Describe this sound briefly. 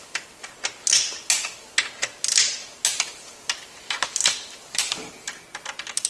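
Hand ratchet wrench clicking in quick, irregular runs as the Torx valve-body bolts of a 722.6 automatic transmission are run down and snugged.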